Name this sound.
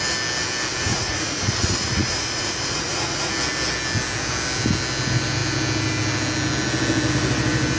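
beard trimmer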